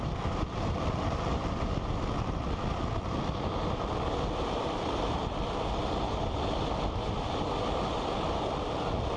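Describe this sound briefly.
Wind rushing over the microphone and road noise from a gravity-powered speed trike rolling fast downhill on rough asphalt.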